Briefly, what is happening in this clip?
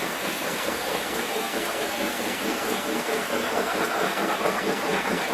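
Lionel O-gauge model trains running on the layout's track.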